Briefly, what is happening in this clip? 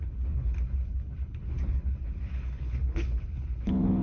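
Fishing boat machinery: a low rumble with small clicks and clatters.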